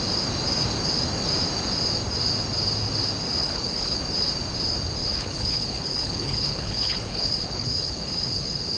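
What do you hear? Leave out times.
Night insect chorus.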